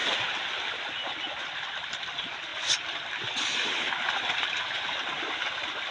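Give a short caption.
A packed shoal of pangasius catfish thrashing at the pond surface, a continuous churning and splashing of water.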